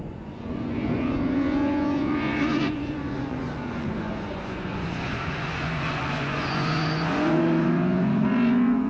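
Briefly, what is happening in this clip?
Honda Integra Type R's 1.8-litre four-cylinder VTEC engine driven hard, heard from the trackside over several separate passes. The engine note climbs and drops as the car accelerates and changes gear, swelling as the car comes near and fading as it goes away.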